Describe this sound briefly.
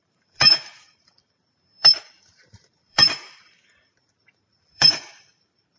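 A steel hand tool striking hard quartz rock.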